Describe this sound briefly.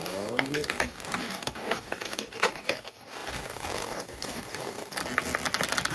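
Inflated latex modelling balloons squeaking and crackling as they are stretched, twisted and rubbed against each other by hand.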